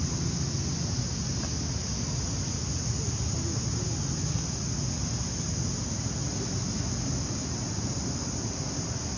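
Steady outdoor noise: a low wind rumble on the microphone under a constant high hiss, with no distinct calls or knocks.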